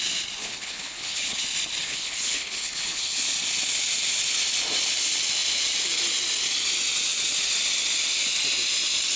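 A ground firework fountain spraying sparks with a steady high hiss, which grows louder about three seconds in.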